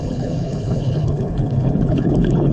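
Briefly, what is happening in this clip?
A scuba diver breathing through a regulator underwater: a short hiss on each inhale.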